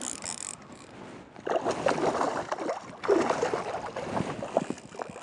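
A hooked brook trout splashing and thrashing at the river's surface as it is played on a fly rod. The splashing comes in surges, about one and a half seconds in and again a second and a half later.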